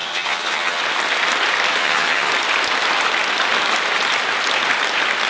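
A large crowd applauding, a dense patter of many hands clapping that swells up at the start and then holds steady.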